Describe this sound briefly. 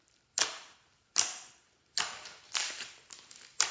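Hands squishing and kneading glossy slime loaded with sequins, foam beads and clay cubes in a glass dish: irregular crackling and popping in clusters, with a few quieter pauses.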